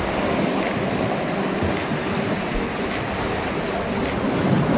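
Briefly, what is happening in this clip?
Sea surf washing and churning against a coral rock shore: a steady rush of water.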